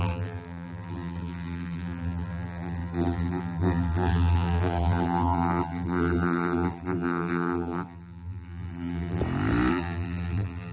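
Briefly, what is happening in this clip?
Husaberg FE 450 four-stroke single-cylinder dirt bike being ridden hard, the engine revving up and dropping back again and again with the throttle.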